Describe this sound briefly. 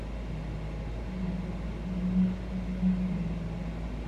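A low droning hum that steps between two pitches and swells in loudness a few times, over a steady low rumble.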